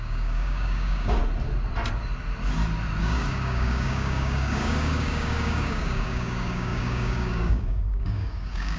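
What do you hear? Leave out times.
Caterpillar IT28F wheel loader's diesel engine working under load, its revs rising and falling as the bucket lifts and swings, with the hydraulics whining.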